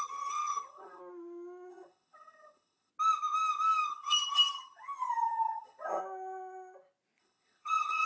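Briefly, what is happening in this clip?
A dog howling along to a flute.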